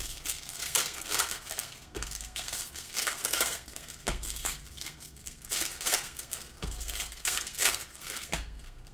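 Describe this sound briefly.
Metallic foil trading-card pack wrappers crinkling and tearing as packs are ripped open by hand, in repeated bursts, with cards shuffled and laid on a table.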